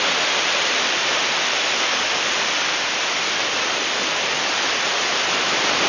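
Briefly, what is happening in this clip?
Ocean surf: small waves breaking and washing up the beach in a steady rush that swells and eases.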